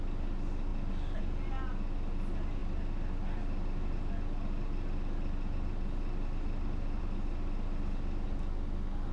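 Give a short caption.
Inside a 2004 Gillig Advantage transit bus: the engine idles steadily while the bus stands.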